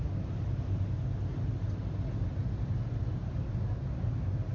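Tour boat's engine running steadily under way, a low drone, with water rushing along the hull and wind.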